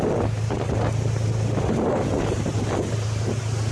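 Strong coastal wind buffeting the microphone in uneven gusts. A steady low hum runs underneath from about half a second in.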